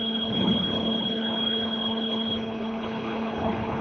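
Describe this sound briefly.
CNC hot-wire foam cutting machine running: a steady electrical hum.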